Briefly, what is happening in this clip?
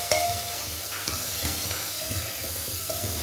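Cauliflower and peas with spice powders sizzling in oil in a pressure cooker, stirred with a ladle that scrapes and knocks against the pot's metal sides. A steady sizzle runs under the stirring.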